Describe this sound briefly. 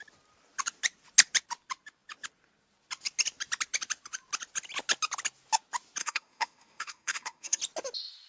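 Ring-tailed lemur calls.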